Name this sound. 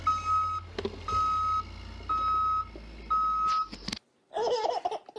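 reversing alarm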